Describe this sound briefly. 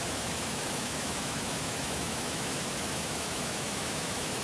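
A waterfall pouring down rock into a deep plunge pool: a loud, steady rush of falling water that does not change.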